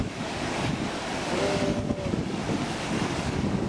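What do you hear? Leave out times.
Surf breaking against a rocky shore, with wind buffeting the microphone.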